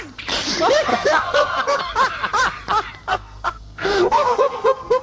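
Laughter: a string of rhythmic 'ha-ha' pulses, about three or four a second, breaking off briefly a little past the middle and then resuming.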